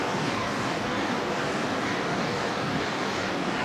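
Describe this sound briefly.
Steady rushing noise of an electric commuter train standing at the platform with its onboard equipment running.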